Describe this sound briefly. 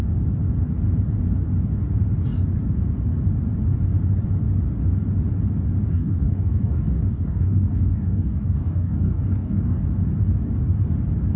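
Steady low roar inside the cabin of an Airbus A350-900 climbing out after takeoff: its Rolls-Royce Trent XWB engines and the rushing airflow.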